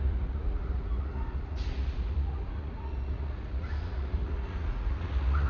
sounding traffic lights at busy street downtown in the early afternoon
soundmap international
social ambiences/ listen to the people - in & outdoor nearfield recordings